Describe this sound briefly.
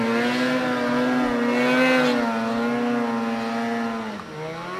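Snowmobile engine held at high, steady revs under load as the sled climbs a slope, its pitch wavering slightly.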